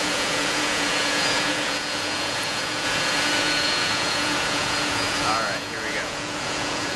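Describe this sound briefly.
A Boeing 757 on final approach passes close, its jet engine whine falling in pitch.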